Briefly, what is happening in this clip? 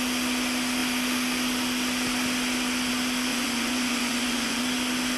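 Quick 861DW hot air rework station blowing on a corroded SMC chip to reflow its solder balls: an even hiss of air over a constant low hum, unchanging throughout.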